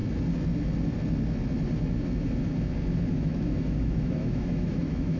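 Steady low mechanical drone of running industrial equipment, loud and unchanging.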